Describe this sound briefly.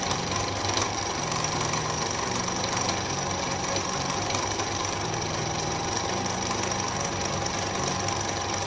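Thermoacoustic Stirling engine running with its 3D-printed bidirectional impulse turbine spinning: a faint mechanical rattle of irregular light clicks over a low steady hum.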